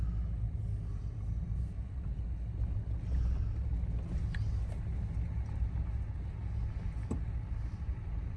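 Low, steady rumble of a vehicle's engine and tyres heard from inside the cabin while driving slowly, with a couple of light clicks about midway and near the end.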